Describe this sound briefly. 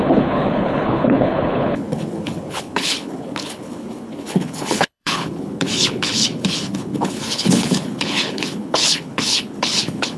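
Scrabbling and scraping of cats' claws and paws on plastic playground slides.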